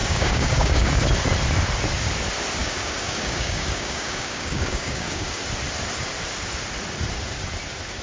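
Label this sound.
wind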